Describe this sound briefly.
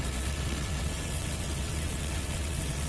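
Helicopter cabin noise in flight: a steady, loud low drone of the rotor and engine, with a few faint steady whines above it.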